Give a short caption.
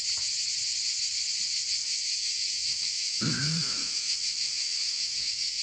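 Steady, high-pitched drone of an insect chorus, unbroken and loud, with faint scattered clicks underneath.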